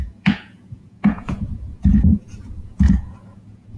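Computer keyboard keys struck one at a time: about six separate clacks spread through the few seconds, a couple of them in quick pairs.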